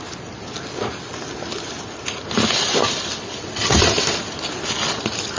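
A knife and hands digging into stony soil among dry leaves and twigs at the base of a çiriş (Eremurus) plant: irregular scrapes, rustles and crackles, loudest just after three and a half seconds in.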